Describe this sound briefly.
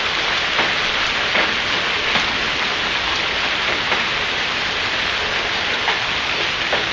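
Steady rain falling, an even hiss with scattered sharper drops ticking through it.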